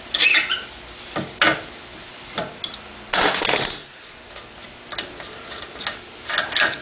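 Metal clinks and clicks of an adjustable wrench working a brass check-valve cap on a chemical-pump head clamped in a bench vise, one clink ringing briefly about half a second in. The loudest sound is a clatter about three and a half seconds in as the wrench is set down on the workbench.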